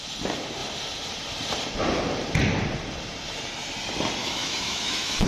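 Ground fountain firework (anar) spraying sparks with a steady hiss, broken by several sharp bangs, the loudest about a third of the way in and one just before the end.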